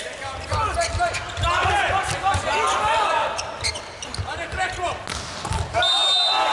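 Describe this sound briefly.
Indoor volleyball rally: repeated sharp smacks of the ball off players' hands and forearms, with shoe squeaks on the court floor and shouts from players and the crowd in a large arena.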